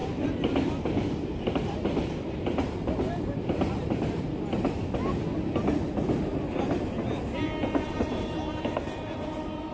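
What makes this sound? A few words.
freight train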